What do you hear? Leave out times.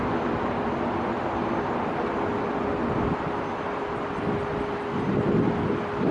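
Boeing 787-8 airliner's GEnx jet engines at takeoff thrust.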